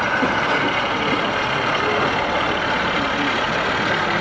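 Steady diesel-engine running sound from model diesel locomotives on a layout, with no sudden clicks or breaks.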